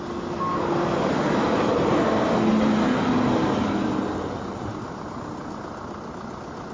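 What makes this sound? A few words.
level crossing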